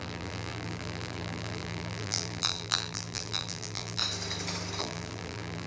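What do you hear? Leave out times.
Steady electric hum of a motor or appliance.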